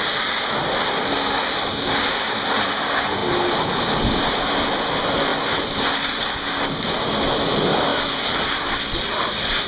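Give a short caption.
Handheld hairdryer running steadily: a continuous rush of blown air with a faint low motor hum, blowing close to the microphone.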